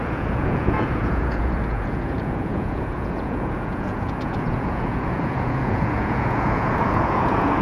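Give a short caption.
Steady city-street traffic noise heard from a vehicle moving along the road: a continuous rush of engines and tyres.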